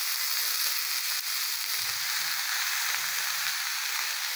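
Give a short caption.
Diced onions sizzling in hot oil in a stainless steel frying pan as they are scraped off a plate into it with a silicone spatula: a steady hiss.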